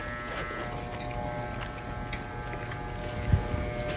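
Electric hair clippers buzzing faintly and steadily during a haircut, with one soft thump about three and a half seconds in.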